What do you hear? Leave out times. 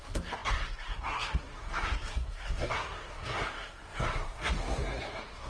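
An Old English Bulldog and a French Bulldog panting hard as they jump and snap at a balloon, with irregular knocks and thumps of paws and of the balloon being struck.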